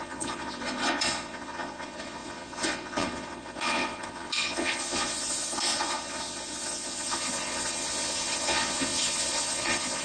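Metal spoon stirring and scraping food frying in a frying pan, with a light sizzle and a few sharp clinks of metal on the pan; the loudest clink comes about three and a half seconds in.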